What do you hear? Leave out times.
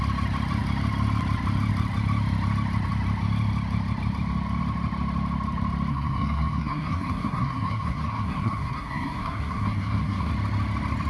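Triumph Street Triple 675's three-cylinder engine idling steadily through an aftermarket Arrow end can.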